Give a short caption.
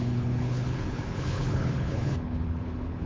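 Motorboat running at speed: a steady engine drone under a loud rush of wind and water spray.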